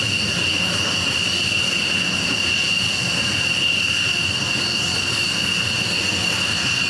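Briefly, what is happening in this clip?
Several F-16 Fighting Falcon jet engines idling on the ramp: a steady, high-pitched whine over a constant rush of jet noise.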